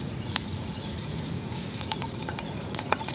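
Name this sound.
frying pan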